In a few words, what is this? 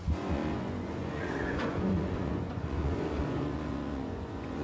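wind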